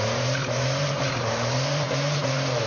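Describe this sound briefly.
Van engine revving up and down over and over during a burnout, its tires spinning and squealing in thick smoke.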